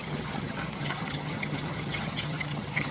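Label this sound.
horse hooves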